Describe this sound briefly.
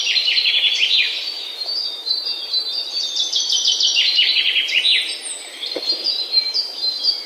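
Songbirds singing.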